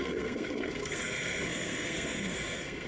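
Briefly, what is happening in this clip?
A scuba diver breathing through a regulator underwater: a hiss on each inhale alternating with a low rush of exhaled bubbles, about five breaths at a slow, even pace.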